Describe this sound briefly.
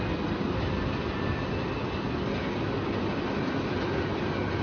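Steel roller coaster train running along its track and climbing the lift hill, a loud, steady rumble.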